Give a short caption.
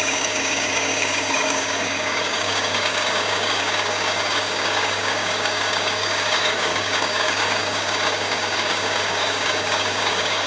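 Milling machine running steadily with its spindle turning a small cutter.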